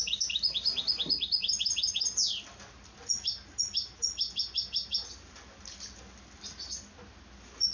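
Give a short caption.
A caged finch singing: long trills of rapid, evenly repeated high notes, each phrase switching from one note type to another.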